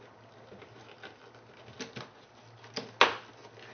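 Hands handling a helmet's ear padding with a few faint clicks, then one sharp snap a little after three seconds in as a press-stud button of the padding clicks into place. A faint steady hum sits underneath.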